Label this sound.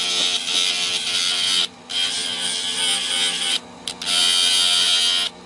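power tool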